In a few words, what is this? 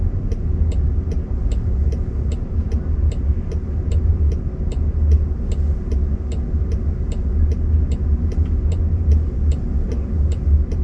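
turn signal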